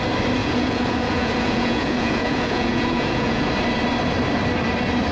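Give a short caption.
A long freight train of coal hopper cars rolling past at close range, its wheels and cars making a loud steady rumbling clatter. A constant pitched ringing runs over it the whole time.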